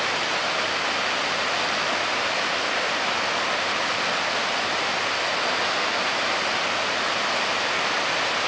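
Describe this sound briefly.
Naramata Dam's spillway discharging floodwater after heavy rain: a steady, even rush of water pouring down the concrete chute and into the swollen river below.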